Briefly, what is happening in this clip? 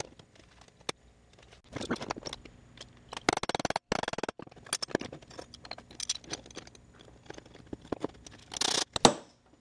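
Cut steel engine-mount brackets and bushing sleeves being handled and fitted together on a workbench: irregular clinks, clanks and scrapes of metal on metal.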